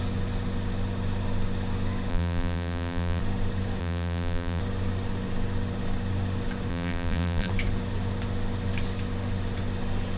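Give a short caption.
Steady low hum throughout, with a few faint, scattered clicks of a screwdriver and small metal parts being worked on an air rifle's receiver tube.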